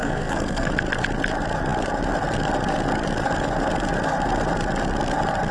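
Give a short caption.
Steady loud drone of an e-mountain bike rolling on asphalt, heard from a camera mounted low on the bike: tyre and wind noise with a steady hum running through it.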